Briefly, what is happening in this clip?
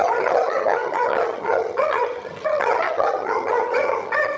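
Several pit bulls whining and yipping over one another.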